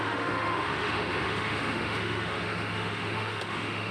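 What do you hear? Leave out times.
Steady low drone of large diesel engines idling, with a thin steady whine above it.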